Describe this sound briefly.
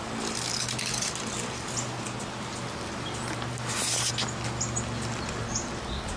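Outdoor ambience.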